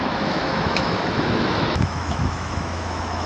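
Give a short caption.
Wind buffeting a handheld microphone over steady outdoor background noise.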